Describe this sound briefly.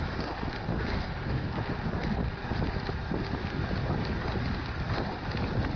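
Wind buffeting the microphone of a camera on a mountain bike ridden at speed: a heavy, fluttering low rumble with a few sharp clicks.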